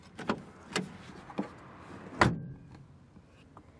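Rear-door inner handle and latch of a 2013 Daewoo Nexia being worked by hand: three light clicks about half a second apart, then a louder clack about two and a half seconds in.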